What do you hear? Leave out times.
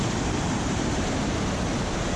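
Loud, steady rush of a rain-swollen mountain stream pouring over rocks.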